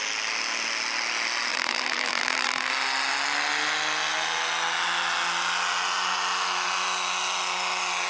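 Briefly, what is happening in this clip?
Super stock pulling tractor's engine running hard under load as it drags the weight-transfer sled.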